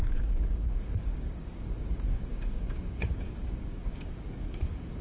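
A few sharp clicks and knocks from a baby tarpon being hauled by the line out of the water and swung up over a wooden dock: one at the start, one about a second in, and the loudest a little past three seconds, with fainter ticks between.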